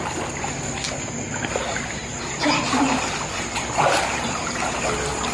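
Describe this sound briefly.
Swimming-pool water lapping and splashing lightly as children move about in it.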